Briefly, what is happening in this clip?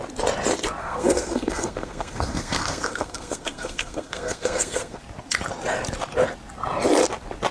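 Close-miked eating of spicy hot-pot food.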